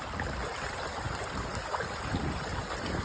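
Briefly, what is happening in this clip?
Shallow, clear stream running over rocks, a steady rush of water with irregular low rumbles beneath it.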